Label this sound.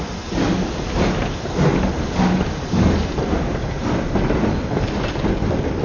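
freight train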